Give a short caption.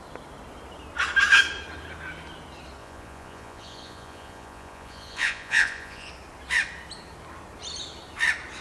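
Birds calling in the background.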